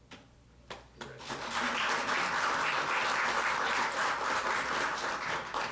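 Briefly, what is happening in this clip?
Audience applauding.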